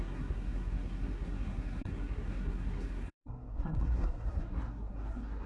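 Steady low hum and noise of a car's interior with the engine running, no voices. A little over three seconds in it cuts off abruptly and gives way to wind on a cat-worn camera's microphone, with rustling and scattered scrapes as the cat climbs a tree.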